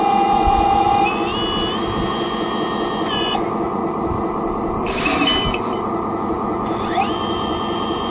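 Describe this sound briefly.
Radio-controlled A40G articulated dump truck's electric motor and gears whining steadily as its bed tips up to dump a load of dirt.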